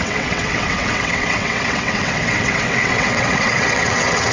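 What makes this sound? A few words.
model train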